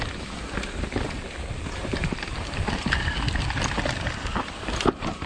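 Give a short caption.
Mountain bike ridden fast down a dirt forest trail: tyres running over the dirt and wind buffeting the microphone, with a few sharp knocks from bumps.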